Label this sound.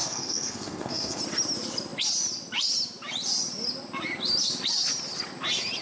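baby monkey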